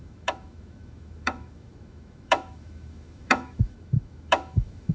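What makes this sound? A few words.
clock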